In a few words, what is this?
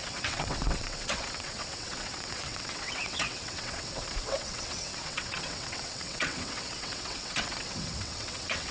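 digging tool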